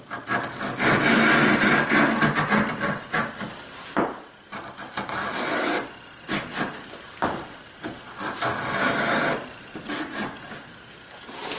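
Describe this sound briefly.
Hand router plane cutting a stop dado in plywood: a series of short, irregular scraping strokes as the blade takes deep bites against the grain and tears out shavings.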